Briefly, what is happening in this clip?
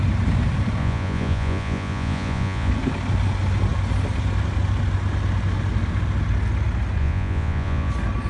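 Heavy diesel engines of a street-milling crew running steadily: a dump truck close by.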